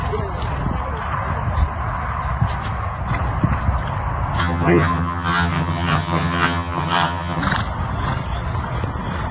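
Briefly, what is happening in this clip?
A horse cantering and jumping on a sand arena.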